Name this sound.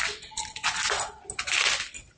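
footsteps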